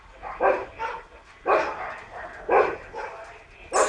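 A dog barking, four single barks about a second apart.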